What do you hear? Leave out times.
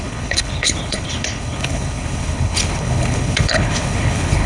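A large kitchen knife chopping small pieces of partridge on a wooden tree-stump block: sharp knocks of the blade into the wood at irregular intervals.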